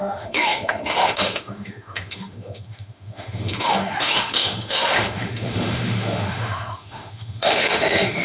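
A spoon scraping and clinking against a plate as it spreads cooked oats, in several short strokes: two about a second apart, a cluster in the middle and one more near the end.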